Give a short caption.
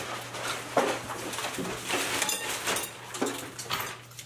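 Household clutter being cleared by hand into trash bags: continuous irregular clattering, with dishes and glassware clinking and frequent knocks, over a faint steady low hum.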